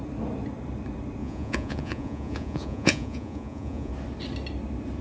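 Light metallic clicks of a screwdriver working the hook-pinion nuts inside a zigzag sewing machine's hook housing as a nut is tightened. Five or six clicks fall between about two and three seconds in, the sharpest near three seconds, over a steady low hum.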